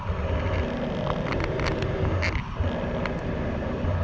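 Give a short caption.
A ferry underway: a steady low rumble of the ship's engines and rushing wake water, with wind buffeting the microphone.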